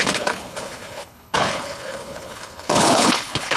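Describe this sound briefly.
Skateboard wheels rolling over pavement, broken by sharp clacks as the board is popped and lands tricks.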